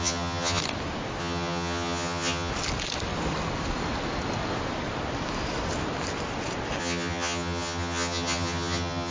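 Filleting knife cutting through a pink snapper's scales and rib bones, giving clusters of sharp crackling clicks, over a steady background hiss.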